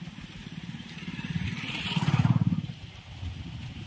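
A small motor vehicle's engine running with a rapid pulsing beat, growing louder to a peak a little past halfway and then fading, as if passing close by.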